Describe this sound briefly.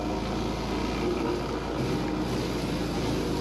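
Tow-behind wood chipper's small gas engine running steadily under load while a leafy branch is fed in and chipped.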